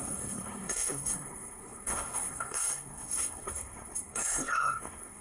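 A handful of sharp metallic clinks and knocks, irregularly spaced, from steel tools and parts striking a truck steering knuckle while its kingpin is being replaced.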